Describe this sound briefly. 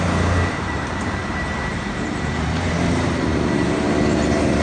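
Small 49cc two-stroke scooter engine running while being ridden, its pitch rising and falling with the throttle.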